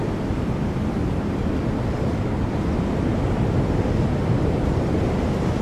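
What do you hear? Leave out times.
Storm at sea: heavy ocean waves and high wind blending into a steady, dense rush that swells a little and eases without ever pausing.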